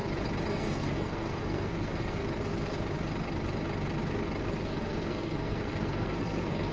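Scania OmniLink single-deck bus engine running steadily, heard from inside the passenger cabin.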